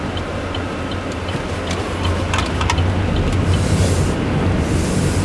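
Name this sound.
turn signal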